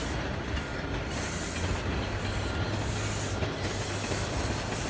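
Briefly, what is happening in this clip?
TTC subway train running past on surface track, the steady noise of its wheels on the rails.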